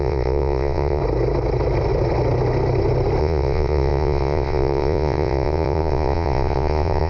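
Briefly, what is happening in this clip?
Racing kart engine running at speed, heard from a camera mounted on the kart itself, its note fairly steady with no pauses.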